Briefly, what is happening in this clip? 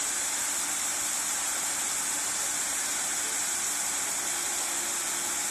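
Combine harvester running steadily, its engine and unloading auger going while grain pours from the spout into a trailer.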